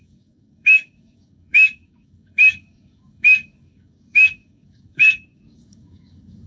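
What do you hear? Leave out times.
A teetar (francolin) calling.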